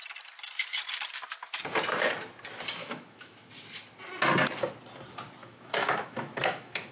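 Hard plastic clicks and clatters as the battery compartment cover of an APC Back-UPS Pro 1500 S is taken off and set aside, and the battery's connector wire is handled. A string of separate knocks, the loudest a little past halfway through.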